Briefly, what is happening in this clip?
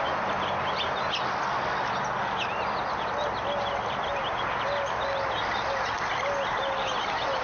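Small songbirds chirping in the background over a steady outdoor hiss.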